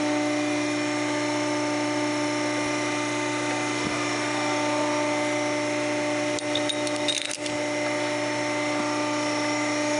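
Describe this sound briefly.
ATOLI TC-152 servo automatic riveting machine running with a steady motor hum.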